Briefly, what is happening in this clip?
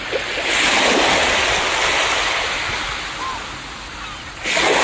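Small waves washing onto a sandy beach.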